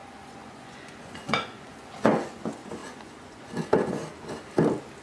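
Irregular metal knocks and clanks from a KitchenAid stand mixer's stainless steel bowl and dough hook as sticky marshmallow fondant is pulled off the hook and scooped out of the bowl. They begin about one and a half seconds in, about seven in all.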